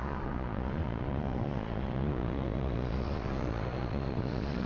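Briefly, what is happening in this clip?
Go-kart running at speed, heard from on board the kart: a loud, steady rush of running noise.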